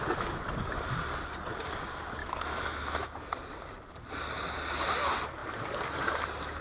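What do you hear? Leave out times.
Close rustling and scraping of a nylon bag and a plastic box of fishing lures being handled, with scattered small clicks and knocks, over a steady rushing background noise.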